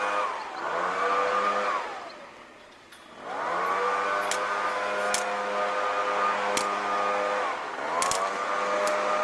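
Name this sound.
motor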